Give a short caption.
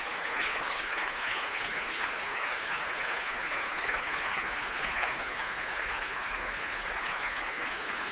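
The last chord fades into a brief hush.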